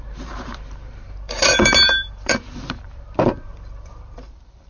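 Metal parts of a hand-cranked meat grinder, around its perforated cutting plate, clinking: a quick run of sharp, ringing metal clinks about one and a half seconds in, then two single knocks.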